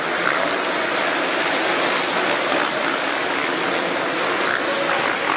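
Supercross dirt bike engines revving in a stadium under a steady, dense din.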